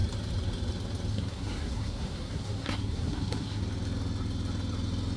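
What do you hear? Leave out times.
2007 Chevrolet Equinox's V6 engine running at low speed as the SUV rolls forward and turns, a steady low hum.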